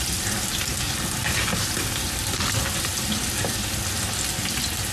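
Beef smashburger patties sizzling steadily in a frying pan, with a few short sharp crackles a couple of seconds in.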